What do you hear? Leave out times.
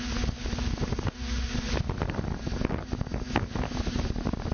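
Wind buffeting the onboard camera microphone of an FPV model aircraft in flight, with the steady hum of its motor and propellers fading in and out under the rush.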